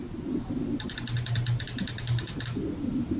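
Computer keyboard typing: a quick, even run of keystrokes, about ten a second for under two seconds, then a single keystroke near the end.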